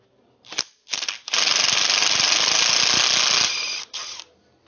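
Cordless impact driver unscrewing a brake caliper bolt on an electric scooter's front wheel: two short blips, then a steady rattling run of about two seconds, and a brief softer burst after it.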